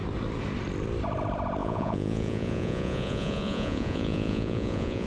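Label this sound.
motorcycle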